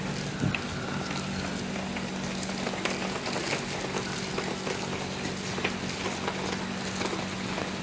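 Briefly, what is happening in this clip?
Rain falling on a flooded street and its puddles: a steady hiss with many small drop ticks.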